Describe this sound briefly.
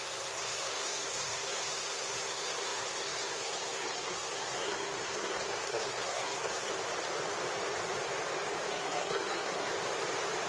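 River water rushing over rapids: a steady, unbroken rush of white water.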